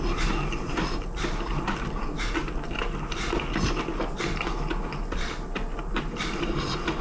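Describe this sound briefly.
A person chewing a mouthful of breaded fish finger, with many small irregular clicks of biting and mouth noise.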